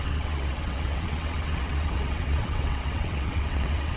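Light truck's engine running steadily under load, driving the hydraulic hook-lift arm as it slowly tilts the dump body.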